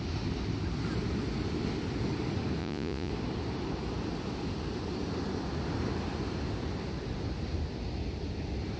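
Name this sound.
ocean surf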